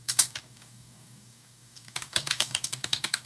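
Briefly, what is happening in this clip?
Typing on a computer keyboard: fast runs of key clicks in bursts with short pauses.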